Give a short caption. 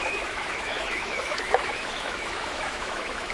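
Steady running water of a stream.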